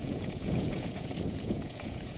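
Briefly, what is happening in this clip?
Mountain bike ridden over a wet dirt and sand track.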